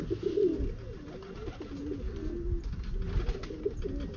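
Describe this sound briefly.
Several pigeons cooing without a break, their low coos overlapping one another, with scattered faint clicks.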